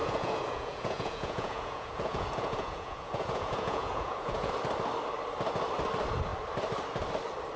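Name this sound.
passenger train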